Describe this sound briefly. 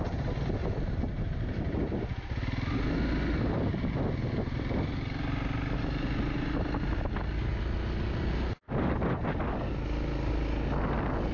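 Adventure motorcycle engine running steadily while riding, with wind noise on the microphone.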